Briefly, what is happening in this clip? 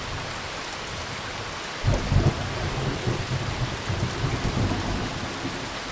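Rain-and-thunder sound track: a steady hiss of falling rain with three low rolls of thunder.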